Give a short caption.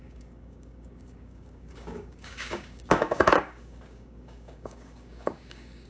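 Hands kneading and squishing homemade slime in a plastic bowl: several short bursts of handling noise.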